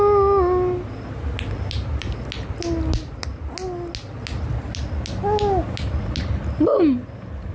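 A baby's drawn-out coo fades out about half a second in. Then comes a run of sharp clicks, about four a second, with the baby's short coos between them and a louder, falling baby squeal near the end.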